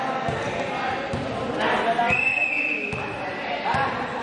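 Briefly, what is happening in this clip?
Volleyball being hit and bouncing on a hard indoor court, a run of sharp smacks and thuds.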